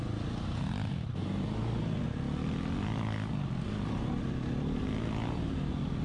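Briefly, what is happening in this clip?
Dirt bike engine heard from the rider's helmet, revs rising and falling over and over as the throttle is worked along the trail.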